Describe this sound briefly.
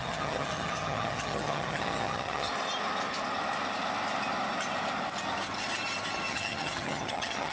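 Caterpillar D10 crawler bulldozer's diesel engine running steadily as the machine moves, with the clanking of its steel tracks.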